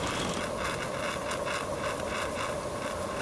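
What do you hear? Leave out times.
Small live-steam garden-railway locomotives running on 32 mm gauge track: steam hiss and exhaust beat with the wheels running over the rails, the character shifting from one clip to the next.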